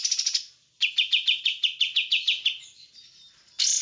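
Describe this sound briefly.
Kapas tembak bulbul singing.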